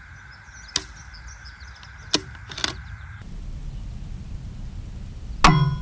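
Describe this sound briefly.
Tikka T3x CTR bolt-action rifle being dry-fired: a sharp trigger and firing-pin click on an empty chamber.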